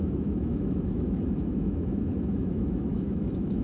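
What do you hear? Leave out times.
Cabin noise inside an Airbus A320-200 taxiing: a steady low rumble from the jet engines and the rolling gear, with a few faint clicks or knocks scattered through it.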